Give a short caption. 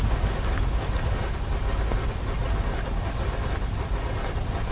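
A BMW F15 X5 rolling slowly on asphalt, heard from a camera low beside a wheel: steady tyre and wind noise. The owner is trying to capture a rear grinding noise in it that has gone unfixed for about six months.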